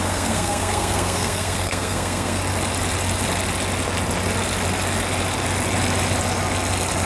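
Steady low hum with a faint, even hiss underneath and no distinct events.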